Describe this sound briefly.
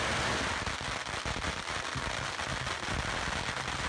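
Strings of Chinese firecrackers going off in a loud, continuous rapid crackle of pops.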